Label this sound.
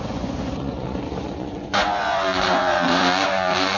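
motorcycle engine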